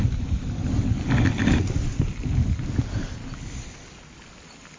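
Wind buffeting the microphone in uneven low rumbling gusts, with a few light clicks about one and a half seconds in. It dies down a little before the end.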